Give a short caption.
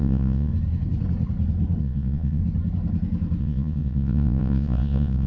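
Side-by-side UTV engine running steadily at low trail speed.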